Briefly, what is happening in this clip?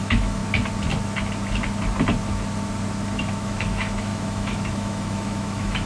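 Computer keyboard typing in irregular bursts of keystrokes over a steady low hum.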